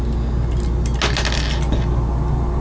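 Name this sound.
sewing awl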